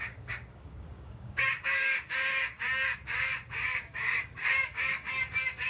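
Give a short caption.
Two duck calls, a JJ Lares T1 and a Molt Gear Q-AX, blown together as a competition calling routine: a continuous run of rapid hen mallard-style quacks.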